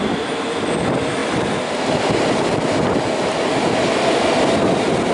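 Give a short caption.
NS VIRM double-deck electric train pulling away and accelerating.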